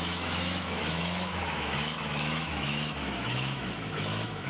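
Engine of an old open-top jeep running hard under load as it drives through mud up a dirt trail. The engine note rises and falls several times and climbs again near the end, over a steady rushing hiss.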